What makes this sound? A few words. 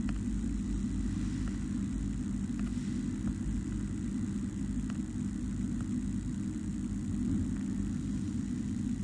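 rumble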